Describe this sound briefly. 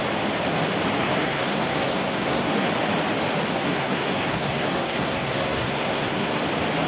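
Torrential rain pouring down: a steady, unbroken rush of noise.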